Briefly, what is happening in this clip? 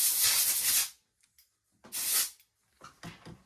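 Hissing spray cleaning a chainsaw's nylon air filter.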